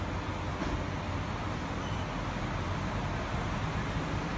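Coach bus engine running close by, a steady low rumble.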